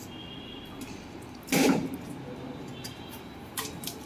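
A single short, loud scrape or swish a little under two seconds in, over low room noise with a few faint clicks.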